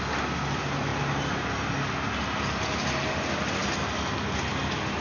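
Busy street ambience: steady traffic and engine noise with no single event standing out.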